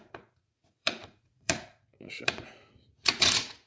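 Sharp metallic clicks and knocks from handling the exposed receiver of a Century Arms RAS47 AK-pattern rifle, spread a second or so apart, then a longer, louder rush of noise near the end.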